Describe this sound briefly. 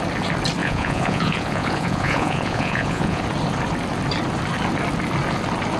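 Squid adobo boiling hard in a pan: a steady bubbling with small scattered pops as the vinegar-soy sauce cooks down.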